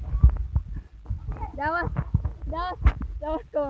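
A few short, faint calls from children's voices, with low rumbling thumps from handling of the phone microphone underneath.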